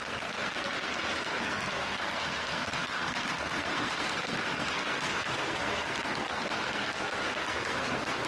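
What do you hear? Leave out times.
H0-scale model passenger coaches rolling along the layout's track.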